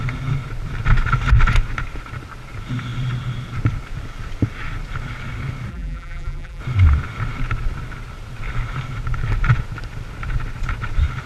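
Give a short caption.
Mountain bike rattling over rough dirt trail: irregular clatter and knocks from the bike's frame, chain and components, over a low wind rumble on the microphone, with a steady high hum underneath. One hard jolt.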